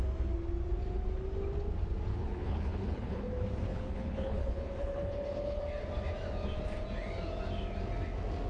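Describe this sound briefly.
Budapest ICS tram heard from inside the passenger car: clicks and knocks of the wheels over the track, a quieter spell.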